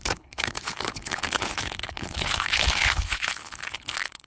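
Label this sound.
plastic wrapper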